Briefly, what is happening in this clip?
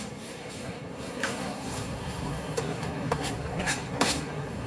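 A spoon stirring a pot of stew and clinking against the pot.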